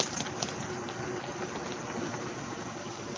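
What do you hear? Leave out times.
Ride noise from an MTRides SKRT electric scooter rolling along sidewalk and pavement.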